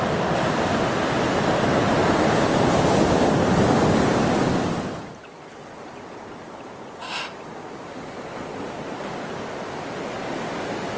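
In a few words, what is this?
ocean surf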